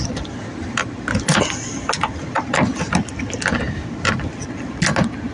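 A freshly cut key being worked into the door lock of a 2014 Honda Accord, making irregular metal clicks and scrapes. The new key does not go in smoothly yet.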